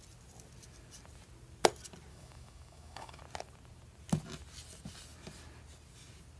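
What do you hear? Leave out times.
A rubbery spiked squishy toy (Cottondale Googly Bunny) squeezed, pinched and stretched by hands: soft squishing and rubbing of its spikes with scattered small clicks and taps and a few brief squeaks.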